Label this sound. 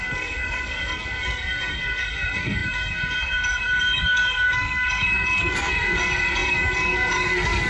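crossing bell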